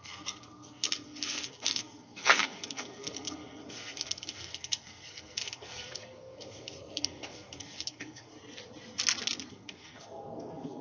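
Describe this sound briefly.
LED hoop swishing and tapping against the body and clothes during hooping: irregular light rustles and clicks.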